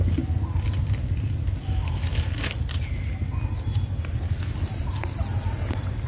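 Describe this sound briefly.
Outdoor ground-level ambience around foraging macaques.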